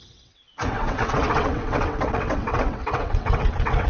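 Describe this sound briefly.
Tractor engine running with a fast, even chugging beat.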